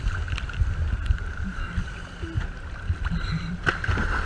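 Choppy sea water sloshing and lapping against a GoPro's waterproof housing at the surface, heard muffled, with a faint steady whine underneath. A splash comes near the end.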